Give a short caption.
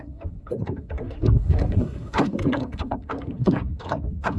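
Water slapping and lapping against the hull of a small wooden sailing skiff under way, a quick irregular run of soft knocks over a low rumble of wind on the microphone.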